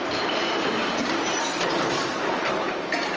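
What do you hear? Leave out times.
Factory-floor din from metal-forming presses: steady machinery noise thick with frequent metal knocks and clanks, and now and then short high clinks, as metal pots are pressed and handled.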